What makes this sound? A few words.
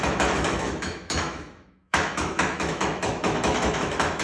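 hammer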